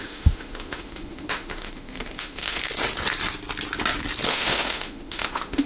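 Plastic shrink-wrap being cut open and peeled off a CD jewel case: a couple of sharp clicks, then dense crinkling from about two seconds in.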